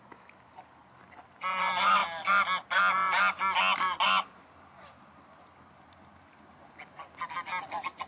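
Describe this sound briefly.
Mute swans calling with loud, nasal honks.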